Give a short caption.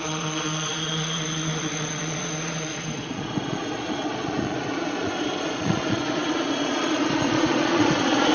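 DJI S1000+ octocopter's eight motors and propellers humming steadily as it flies, several held tones whose pitch shifts a little as it manoeuvres.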